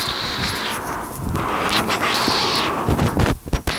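Wind rumbling on a handheld phone's microphone, with footsteps on wet pavement. A few loud low thumps come near the end.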